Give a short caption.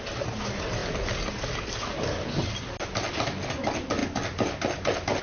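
Wire whisk beating eggs, sugar and milk in a glass bowl: rapid clicking and scraping of the wires against the glass.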